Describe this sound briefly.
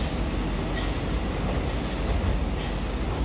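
Moskva-2019 metro train running through a tunnel, heard from inside the car: a steady loud rumble of wheels on rail with a faint motor whine.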